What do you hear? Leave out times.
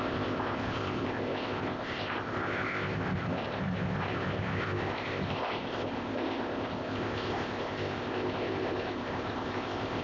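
Miniplane Top 80 single-cylinder two-stroke paramotor engine running steadily under power in flight, with wind noise on the microphone.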